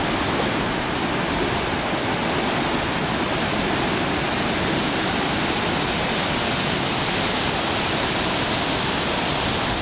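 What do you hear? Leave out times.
Water rushing steadily through the dam, a loud even rush with no breaks.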